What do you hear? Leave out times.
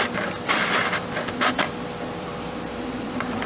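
Handling noise: soft rustles and light taps as the phone is held and moved in the hand.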